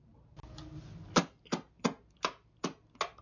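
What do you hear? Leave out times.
Wet lip-smacking and sucking as fingers are licked clean after eating fried chicken.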